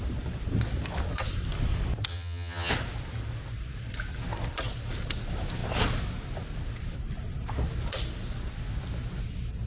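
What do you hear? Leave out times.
Steady high-pitched chorus of insects, crickets or similar, droning without a break. Over it come a few sharp clicks.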